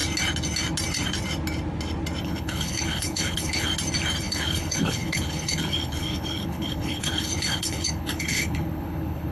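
Metal teaspoon clinking against the inside of a ceramic mug while stirring sugar into tea: quick, repeated light clinks, with a short pause about one and a half seconds in, stopping about eight and a half seconds in.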